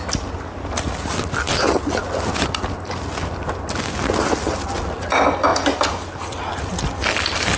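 Two people eating instant noodles with chopsticks: a series of short slurps and mouth noises, the loudest about five and a half seconds in.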